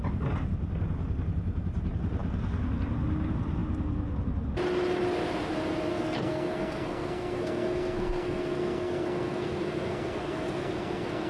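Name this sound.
engine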